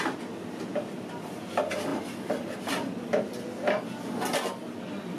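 Metal cake tins and baking trays clanking and scraping as they are moved in a bakery oven: a run of sharp metallic clanks about once a second, some ringing briefly.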